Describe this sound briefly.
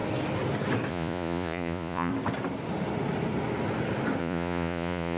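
Waves breaking on a sandy beach with wind on the microphone, and a motor running steadily behind them with a few short knocks.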